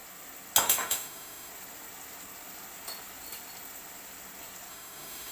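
A spoon knocks sharply against a stainless steel frying pan three times about half a second in, then taps lightly twice, over a faint sizzle of onion and tomato frying.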